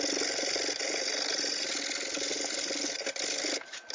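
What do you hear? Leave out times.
Hand file and steel scraper working a cypress board around a knot: long stretches of steady rasping, broken by short separate scraping strokes and pauses.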